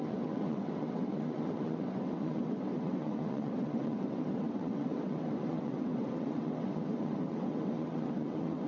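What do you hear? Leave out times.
Steady rushing cabin noise of a flying RAF Voyager tanker aircraft, its jet engines and airflow heard from inside.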